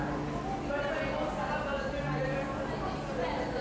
cafeteria starbucks anhembi morumbi mooca